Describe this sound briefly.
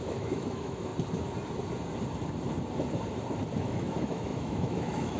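Train running at speed, heard from inside a coach at the window: steady, loud noise of the wheels on the rails.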